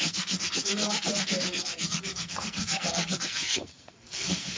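Pencil or crayon scratching on paper in rapid, even back-and-forth coloring strokes, faint and close to the microphone, pausing briefly near the four-second mark.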